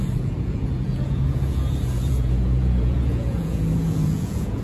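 Street traffic: a motor vehicle's engine running close by, low and steady, getting a little louder around the middle.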